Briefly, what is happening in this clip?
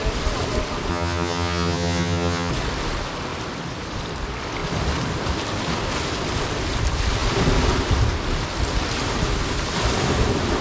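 Small waves breaking and washing over a pebble shore, with wind buffeting the microphone in an irregular low rumble.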